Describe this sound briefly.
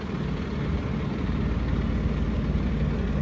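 Volvo FL7 truck's six-cylinder diesel engine idling steadily.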